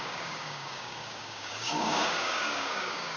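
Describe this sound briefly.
1998 Corvette's LS1 5.7-litre V8 being revved again and again.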